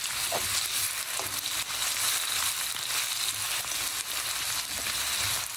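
Sliced onions sizzling steadily in hot oil in a black kadhai (wok-shaped pan), stirred with a slotted spatula, the first stage of browning the onions.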